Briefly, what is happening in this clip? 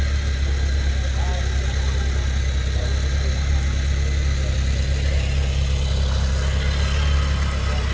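A vehicle engine idling steadily, a constant low rumble, with faint spectator voices underneath.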